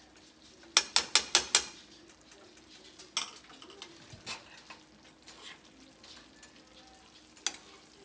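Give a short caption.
Creamy sauce simmering in a skillet with a faint sizzle, over a steady low hum, while metal utensils scrape and clink against the pan and plate.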